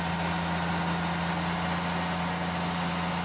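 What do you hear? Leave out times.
Crane truck's engine running steadily.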